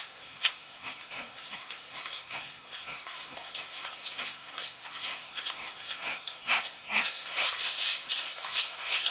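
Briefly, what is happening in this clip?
A dog sniffing and snuffling at close range as it noses at a person lying down.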